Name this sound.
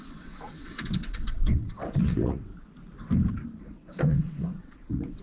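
water slapping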